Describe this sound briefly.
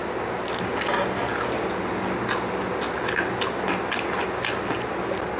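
Eating sounds at close range: fingers mixing rice and curry on a metal plate, and chewing.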